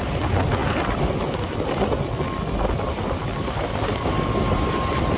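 Fishing boat running under way, its engine a steady low rumble under heavy wind buffeting on the microphone and water rushing past the hull. The sound cuts off abruptly near the end.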